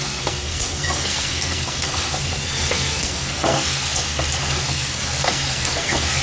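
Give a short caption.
Ash gourd and potato ghonto sizzling in a metal kadai while a wooden spatula stirs it.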